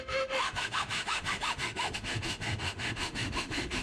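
Hacksaw cutting through 1.5-inch black plastic pipe clamped in a vise, in rapid, even back-and-forth strokes. About half a second in, a steady ringing tone stops and the strokes speed up.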